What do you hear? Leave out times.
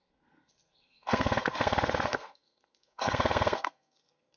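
Airsoft replica firing three full-auto bursts of rapid BB shots.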